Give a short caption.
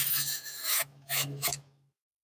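A knife cutting through a dense expanded-polystyrene foam board, about an inch thick, in several bouts of strokes separated by short pauses.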